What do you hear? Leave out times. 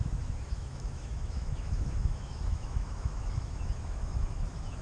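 Wind buffeting the microphone, a low, uneven rumble that keeps rising and falling.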